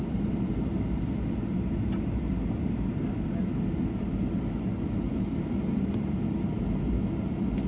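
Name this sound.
airliner cabin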